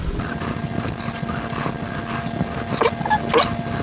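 Soft handling noise of a rubber timing belt being pressed into a plastic belt-tensioner slot, with two short clicks about three seconds in, half a second apart, over a faint steady hum.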